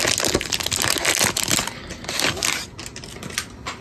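Hockey card pack's plastic wrapper crinkling as the stack of cards is pulled out of it: a dense run of crackles, loudest at the start, that dies down about three seconds in to a few faint clicks of the cards being handled.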